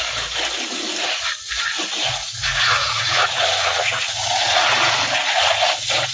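Water sprayed from a garden hose spray nozzle onto plastic toy trucks and wet concrete: a steady hiss of spray with splattering.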